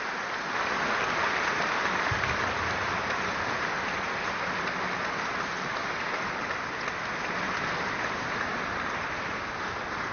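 Audience applauding steadily, the clapping building up about half a second in and easing off slightly near the end.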